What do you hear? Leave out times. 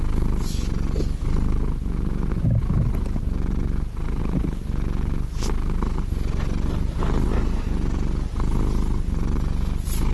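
A domestic cat purring close to the microphone as it is scratched.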